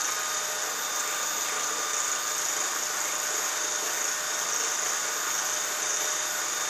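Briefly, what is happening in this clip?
Motor-driven spindle of a homemade metal-forming machine running steadily, with a steady whine and a high hiss, while a copper leaf blank is worked against its forming wheel.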